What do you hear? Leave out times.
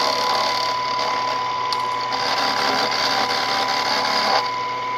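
Bench milling machine's end mill cutting into a metal part held in a vise, over a steady high whine from the spindle.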